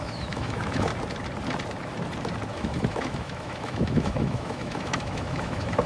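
Steady outdoor noise with wind on the microphone, broken by scattered light clicks and rustles.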